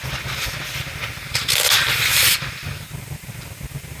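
Brief rustle of a coloring book's paper page being handled, about halfway through; otherwise near silence.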